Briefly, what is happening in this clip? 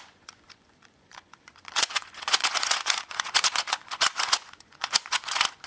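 Plastic twisty puzzle, a fused Rubik's-type cube built from two DIY 3x3 cubes, being turned fast by hand: rapid runs of clicking and clacking as the layers turn, in bursts with short pauses between.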